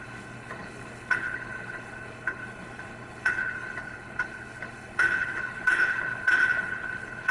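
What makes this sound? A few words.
clicks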